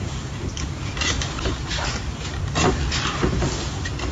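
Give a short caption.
Dogs' claws clicking and scrabbling on a glazed tile floor as French bulldog puppies paddle and slide: scattered, irregular light clicks over a steady low hum.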